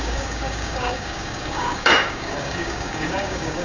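Creamy sauce sizzling and bubbling in a frying pan as salmon fillets are laid into it, with one sharp clack of a utensil about two seconds in.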